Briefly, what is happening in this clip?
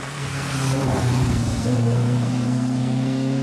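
Historic rally car at racing speed approaching at full throttle, its engine note climbing.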